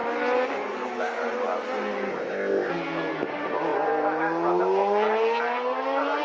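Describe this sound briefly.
Racing motorcycle engines at high revs, the pitch climbing, falling away and climbing again, with the lines of more than one bike overlapping.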